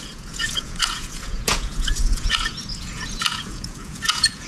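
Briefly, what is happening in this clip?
Hand garden shears snipping stems.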